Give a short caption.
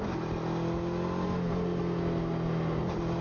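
Bristol Venturi 500 motorcycle engine under way. It revs up through the gears, with the pitch dropping back at each upshift.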